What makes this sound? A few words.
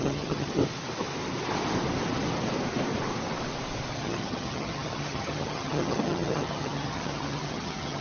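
thunderstorm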